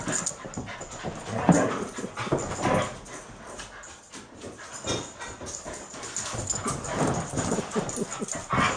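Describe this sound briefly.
Two dogs, a rough collie and a young Belgian Tervuren, play-wrestling: dog noises mixed with scuffling.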